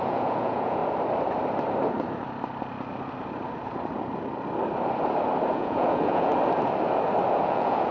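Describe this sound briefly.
Off-road motorcycle riding fast along a forest dirt track: engine running under load, mixed with wind rushing over the microphone.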